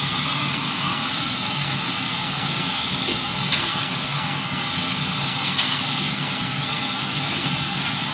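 An egg frying in oil in a nonstick pan gives a steady sizzle, over a steady low hum from the induction hob.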